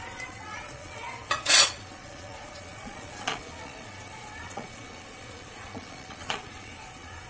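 Wooden spatula stirring paneer cubes into thick curry gravy in a non-stick kadai, scraping and knocking against the pan several times, with one loud clatter about one and a half seconds in.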